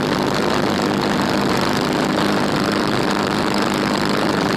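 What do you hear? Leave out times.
Single-engine light aircraft's engine and propeller running steadily in flight, with a steady rush of air over the airframe.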